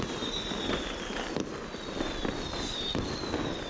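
Many fireworks going off at once: a continuous crackle and rumble with a sharp bang about every second, and thin high whistles that slowly fall in pitch.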